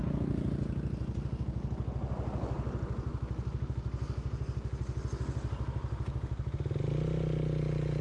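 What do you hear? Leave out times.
Suzuki Raider Fi motorcycle's single-cylinder engine running on an Aracer aftermarket ECU being street-tuned.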